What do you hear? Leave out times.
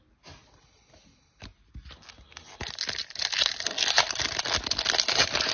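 Foil wrapper of a 1999 Topps Chrome baseball card pack crinkling and tearing as it is ripped open.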